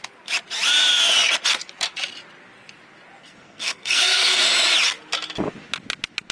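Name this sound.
power drill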